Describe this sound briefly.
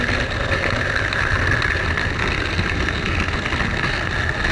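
OO gauge model train running along its track, heard from a camera riding on the train: a steady motor whine with a rapid patter of wheel and rail clicks.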